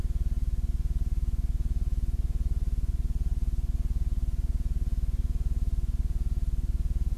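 Steady low electrical hum with a fast, even buzz, unchanging throughout: the kind of hum and buzz heard on a blank stretch of digitised videotape.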